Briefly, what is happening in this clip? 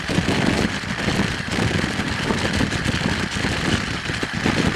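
Passenger train running on the track, heard from an open coach doorway.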